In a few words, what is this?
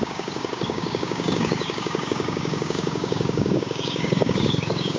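engine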